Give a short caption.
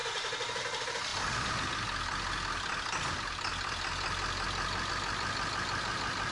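Ford 7.3 Powerstroke V8 turbo-diesel being cranked over on the starter in two long runs with a short pause between, a steady whirring drone.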